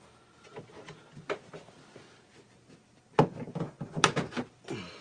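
Plastic interior trim of a 2011 Nissan Versa's liftgate being pulled off by hand, its clips clicking and the panel knocking: two sharp knocks, about halfway through and a second later, among lighter handling clicks.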